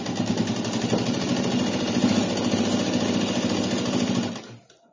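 Domestic sewing machine running at a steady fast pace, stitching lace onto layered fabric. Its rapid, even stitching stops about four and a half seconds in.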